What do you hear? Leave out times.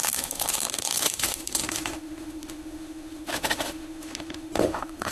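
Thin plastic wrapping crinkling and tearing in irregular bursts as a plastic heart-shaped surprise case is unwrapped and pried open.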